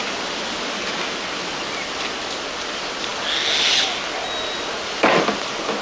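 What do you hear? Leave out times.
A hard-shell briefcase set down on asphalt with one short, sharp thud, against a steady outdoor hiss.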